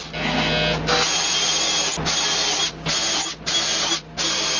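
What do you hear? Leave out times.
Hand-held power drill boring small holes into a wooden fibreboard panel, run in about eight short bursts with brief stops between them.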